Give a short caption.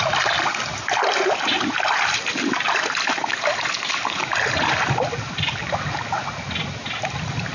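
Shallow river water splashing and trickling as a long pole is pushed and worked along a stony riverbed.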